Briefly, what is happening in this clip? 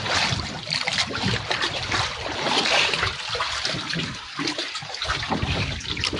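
Sea water lapping and splashing against the hull of a small outrigger boat, uneven and irregular.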